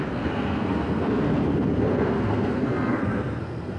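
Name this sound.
jet airliner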